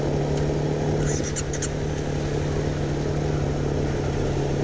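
Dirt bike engines idling steadily at a standstill, with a few light clicks about a second in.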